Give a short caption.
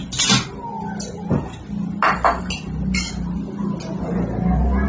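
Cutlery clinking against dishes during a meal.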